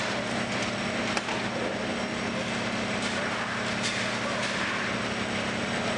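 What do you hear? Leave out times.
Hitachi Zaxis 210 tracked excavator's diesel engine running steadily under load, with crunching and clattering as its demolition attachment tears at a building's walls and roof. A few sharp knocks stand out.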